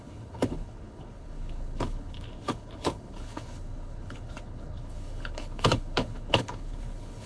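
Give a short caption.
Clicks and knocks of a 2014 Opel Mokka's automatic gear selector being moved through its gate, in small groups.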